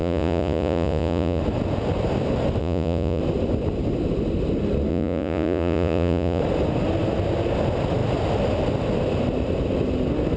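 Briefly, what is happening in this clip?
BMW E21 rally car driven at speed, heard from a camera on its bonnet.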